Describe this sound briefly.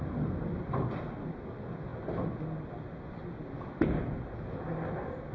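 Bowling alley: lane and pin noise.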